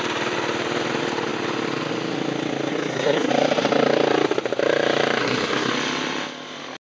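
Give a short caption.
Off-road motorcycles riding past, among them a Honda XR400 with its single-cylinder four-stroke engine.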